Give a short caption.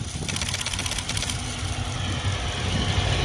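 An EF65 electric locomotive hauling a passenger train approaches and passes close by. A steady low hum and the rolling noise of the train grow louder throughout.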